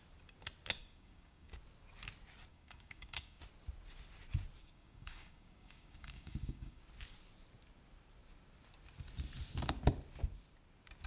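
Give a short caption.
LEGO bricks being pressed and snapped together by hand: irregular sharp plastic clicks.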